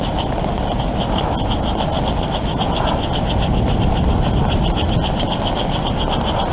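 Small hand saw cutting across the end of a carved wooden spoon in quick, even back-and-forth strokes, about five a second, taking off the split end to flatten it.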